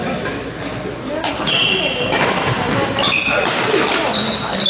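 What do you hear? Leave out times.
Badminton rally.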